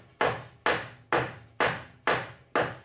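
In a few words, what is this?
hammer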